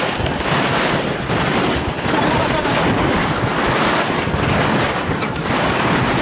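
Wind gusting over the microphone with small waves washing onto the beach, swelling and easing unevenly.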